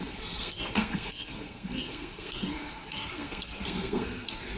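Massage chair's touchscreen controller beeping as its screen is pressed: about eight short, identical high beeps, roughly one every half second to second, with a few soft thumps between them.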